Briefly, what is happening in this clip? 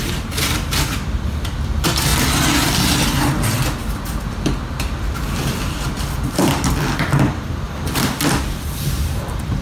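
Cardboard shipping box being opened.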